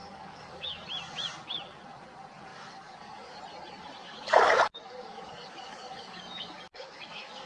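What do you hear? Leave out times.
Small birds chirping and calling in short, repeated high phrases over a faint steady hum.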